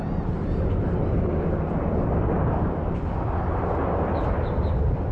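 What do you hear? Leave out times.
Steady wind and road noise on a handlebar-mounted camera while cycling: an even rushing noise, heaviest in the low end.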